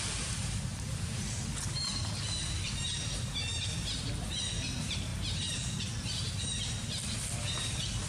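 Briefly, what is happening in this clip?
Outdoor ambience.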